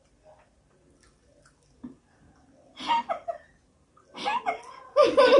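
Near quiet for about three seconds, then a woman's voice breaking into giggling and laughter, loudest near the end.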